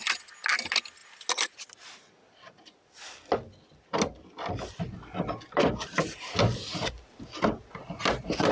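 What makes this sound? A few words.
handling noise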